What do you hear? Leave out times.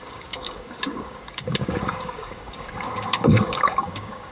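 Underwater sound picked up by a submerged camera: a scattered run of sharp clicks and crackles over a muffled water background, with several louder swishes of moving water.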